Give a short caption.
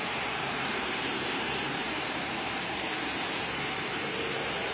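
Tile-and-grout spinner tool running over a wet tile floor: a steady, loud roar of its pressurised water spray and vacuum suction through the hoses.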